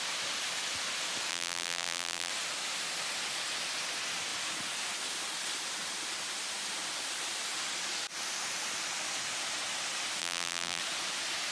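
Waterfall: a loud, steady rush of falling water, with a momentary break about seven and a half seconds in.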